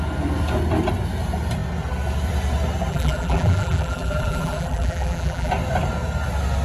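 Komatsu PC1250-8R hydraulic excavator's six-cylinder diesel engine running steadily with a deep drone while the boom, arm and bucket are moved hydraulically. A few light knocks come through, with one louder knock about halfway through.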